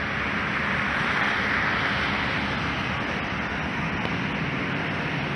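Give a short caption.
Steady rushing city street noise in a snowstorm: wind and traffic blend into an even hiss with no distinct events, swelling slightly a couple of times.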